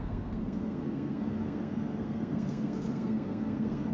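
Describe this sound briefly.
Interior running noise of a CAF Urbos 3 tram: a steady low rumble with a low hum as it rides along.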